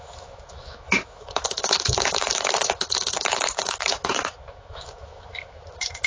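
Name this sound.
fork stirring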